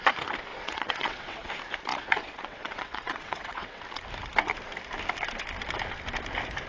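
Mountain bike ridden over rough, bumpy grass, with a constant irregular clatter of clicks and rattles from the bike's chain and freewheel. A low rumble sets in about halfway.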